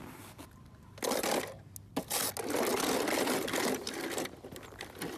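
Crunching, scraping handling noise in two bursts, a short one about a second in and a longer one from about two and a half to four and a half seconds, with scattered clicks.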